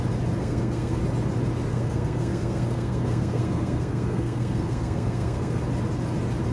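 Steady low mechanical rumble with a constant hum, from a motor or vehicle running.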